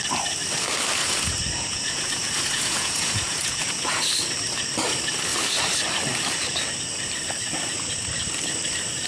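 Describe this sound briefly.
Night insects, crickets among them, trilling steadily in several high, unbroken tones, with scattered rustles of leaves and grass being pushed aside.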